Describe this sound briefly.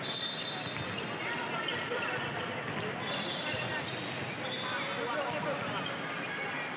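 Indoor volleyball play in a large hall: the ball being struck and bouncing, sneakers squeaking on the court floor and players' voices calling, all echoing in the hall.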